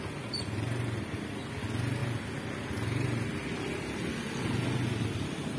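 Motor vehicle engine running, its low hum rising and falling about once a second, over a steady hiss of tyres on a wet road.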